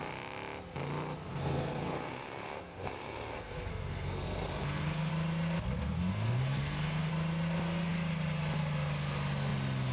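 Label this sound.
vehicle motor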